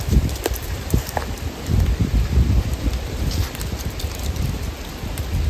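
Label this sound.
wind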